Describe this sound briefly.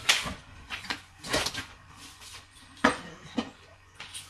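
Cardboard packaging being handled: box flaps are opened and folded back.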